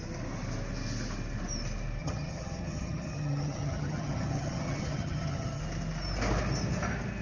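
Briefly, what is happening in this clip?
Natural-gas Peterbilt 320 garbage truck with an Amrep Octo automated side-loader arm working: the engine revving up and down to drive the hydraulics while the arm lifts and tips a recycling cart, with a few short air-brake hisses.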